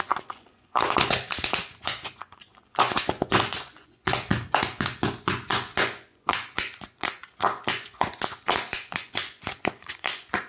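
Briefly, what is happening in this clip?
Crinkling and crackling of Kinder Joy egg packaging handled by fingers: the plastic eggs clatter, and the wrapping and the toy's thin plastic bag crinkle and tear. It comes in bursts of dense crackle.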